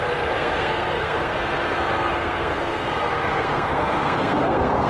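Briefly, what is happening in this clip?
Claas Lexion 430 Montana combine harvester running while it harvests wheat: a steady drone of engine and threshing machinery carrying several steady tones.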